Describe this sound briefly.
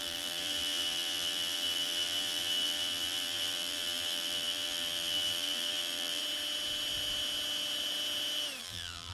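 Makita cordless drill running at a steady speed while drilling a hole in metal.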